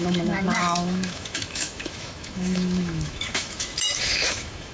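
Metal spoons clinking against ceramic plates and bowls as people eat, a few sharp clinks among quieter scraping.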